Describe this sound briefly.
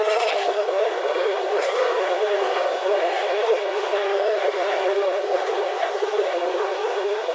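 JCB 3DX backhoe loader's diesel engine running steadily, with occasional short scrapes and clatters of the machine at work.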